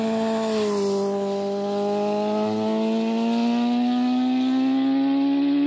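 Honda CBR954RR's inline-four engine through a custom shorty exhaust, loud and steady as the bike is ridden along the road. Its pitch dips about half a second in, then climbs steadily as it pulls on.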